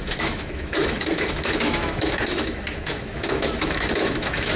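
Hailstones striking the window and house in irregular sharp clicks and knocks, a few of them louder, like stones hitting the window.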